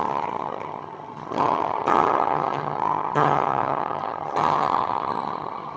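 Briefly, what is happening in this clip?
Racquetball rally: the hollow rubber ball cracking off racquet strings and the court walls, a dozen or so sharp hits, often in quick pairs, each ringing out in the enclosed court's echo.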